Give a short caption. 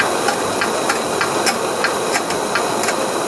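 Coleman Gold Bond 200A pressure lanterns burning with a steady hiss.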